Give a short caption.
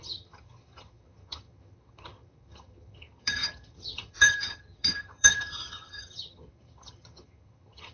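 Close-up chewing and crunching of food, a string of small wet clicks and crunches.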